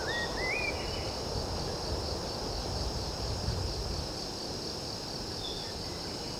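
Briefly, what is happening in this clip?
Forest ambience.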